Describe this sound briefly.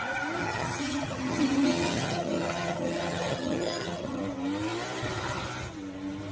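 A car drifting hard through a bend.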